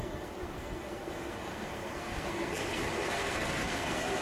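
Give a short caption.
VR Sm3 Pendolino electric train arriving at a station.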